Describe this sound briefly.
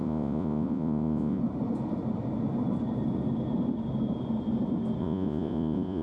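Nottingham Express Transit tram running on its rails, heard on board: steady rolling noise under a high electric motor whine.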